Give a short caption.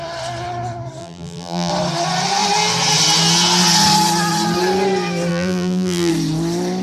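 Engines of 4x4 1600 cc autocross prototype buggies racing on a dirt track, revving and rising and falling in pitch.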